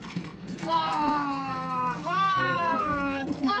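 Speech: a long, drawn-out, wavering voice counting aloud, starting about a second in.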